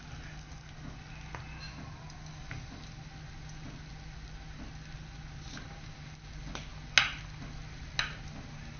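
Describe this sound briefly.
Breadcrumb-coated potato croquettes frying in shallow oil in a pan.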